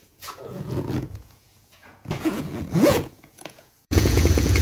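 Zipper on a soft-sided fabric suitcase being pulled in two strokes, the second louder and rising in pitch. Shortly before the end it cuts abruptly to a steady low rumble.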